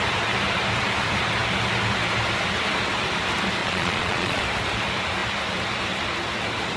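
H0 scale model train coaches rolling along the track close by, giving a steady rushing rattle of wheels on rails over a faint low hum, easing off slightly.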